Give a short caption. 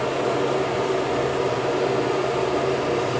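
A steady hum with hiss that does not change.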